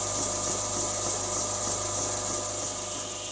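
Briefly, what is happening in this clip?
Model oscillating-cylinder steam engine running on steam, with a steady hiss of escaping steam.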